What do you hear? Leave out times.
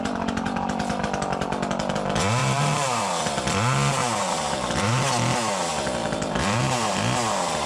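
Gas chainsaw's two-stroke engine running at idle and revved up about a dozen times in short bursts, each rev rising and falling back to idle, as it cuts.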